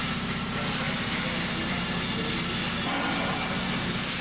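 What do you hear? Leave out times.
Steady low drone of running heavy machinery.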